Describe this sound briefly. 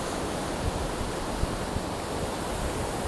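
Rough surf breaking in a steady rush of waves, with wind buffeting the microphone now and then.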